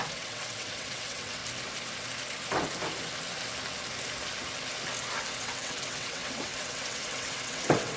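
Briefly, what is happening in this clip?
Ground beef and potatoes sizzling steadily in a frying pan, with three sharp knocks of a utensil or pot against the pan.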